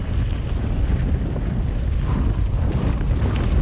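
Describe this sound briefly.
Wind rushing over the camera microphone and the mountain bike's tyres rumbling on a sandy dirt trail at speed, a steady low roar with a few brief knocks and rattles from bumps.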